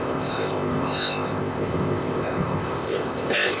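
Industrial pork-slicing conveyor line running: a steady, super loud machine noise with a constant low hum.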